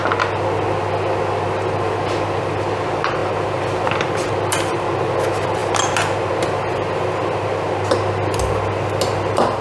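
A fork tapping and clinking now and then against a glass mixing bowl as a dry mix of cocoa powder, ground almonds and oats is stirred, the loudest clink near the end, over a steady low hum.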